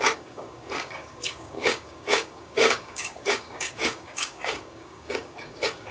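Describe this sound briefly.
Close-miked chewing of crunchy food with the mouth closed.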